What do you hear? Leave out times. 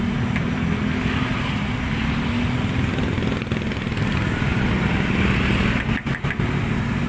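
Batter-coated banana fritters deep-frying in a wok of hot oil: a steady sizzle, with motor traffic running underneath.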